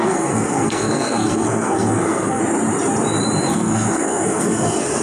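A stainless steel tumbler set down on a wooden table with one short clink just after the start. A steady high-pitched chirring continues in the background.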